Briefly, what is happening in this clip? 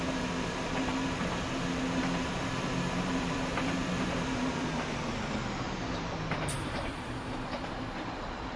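Class 172 Turbostar diesel multiple unit running under power.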